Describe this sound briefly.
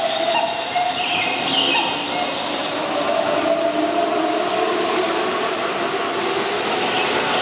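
Keihan 9000 series electric train pulling out along a platform, its VVVF inverter motors giving a whine of several tones that rises slowly in pitch as it gathers speed, over the rumble of wheels on rail.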